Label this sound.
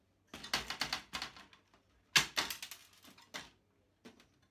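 cordless drill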